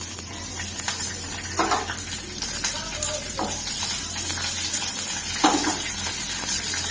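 Curry leaves and dried red chillies sizzling in hot oil in a frying pan, a steady crackling hiss: the tempering for a curd dish.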